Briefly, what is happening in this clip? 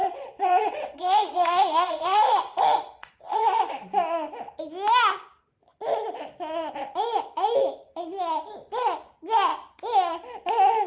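A toddler laughing and babbling in a high voice, in short runs of giggles broken by a couple of brief pauses.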